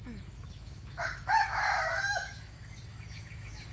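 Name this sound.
rooster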